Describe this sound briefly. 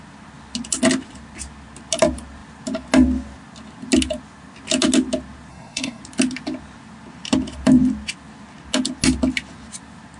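Lego-style plastic bricks being fitted and pressed together by hand: a string of sharp plastic clicks and light clatters at irregular intervals, some with a dull knock as the model is pressed against the table.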